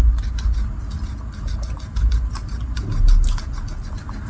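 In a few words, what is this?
guinea pig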